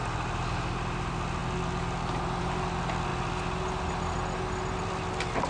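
Steady low mechanical hum, like an engine idling, with a single click near the end.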